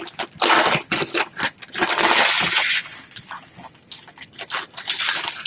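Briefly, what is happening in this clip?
Foil trading-card pack wrappers crinkling and tearing as packs are ripped open by hand, in irregular rustling bursts with short pauses.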